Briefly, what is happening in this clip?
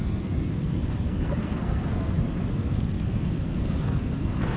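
Steady low rushing noise of wind buffeting the microphone over the distant roar of water pouring through the dam.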